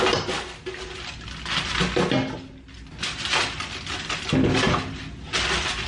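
Roasted beef bones and vegetables sliding off a foil-lined metal roasting tray and dropping into an empty stainless steel stockpot: several bursts of knocking and clatter against the pot, mixed with the rustle of crumpled aluminium foil.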